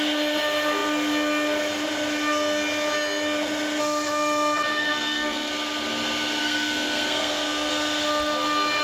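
CNC router spindle running with a steady whine while its bit cuts a relief pattern into a wooden panel. The cutting tone shifts about halfway through as the head changes its path.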